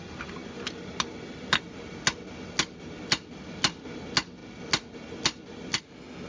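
Blacksmith's hammer striking a red-hot 1084 steel bar on an anvil, drawing out the point of a knife blade: evenly paced blows about two a second, stopping about six seconds in.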